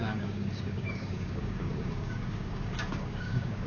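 A steady low rumble, with faint, indistinct voices talking in the background and a few light clicks.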